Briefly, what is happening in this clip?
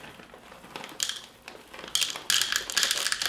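A plastic bag of frozen chocolate chips crinkling as it is handled and tipped, with chips pouring and rattling into a measuring cup.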